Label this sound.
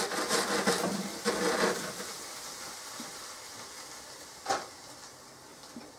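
rolling pin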